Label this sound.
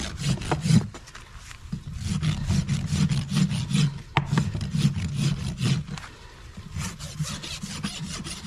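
hoof rasp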